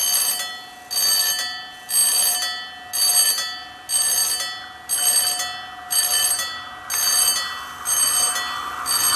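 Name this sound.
crossing bell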